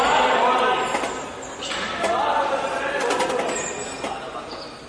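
Voices calling out across a reverberant sports hall during an indoor football match, over a steady background din, with the thud of the ball. A sharp thump comes near the end.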